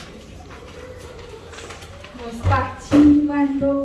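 A person's wordless voice in the last second and a half: a short sound, then one long steady held note, with a light knock just before it.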